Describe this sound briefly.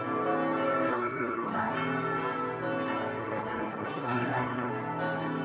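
Partial peal of five church bells ringing together: bells 1, 2, 3, 4 and 6, tuned a0, h0, cis', e' and a'. The four largest were cast by Pfundner in 1961.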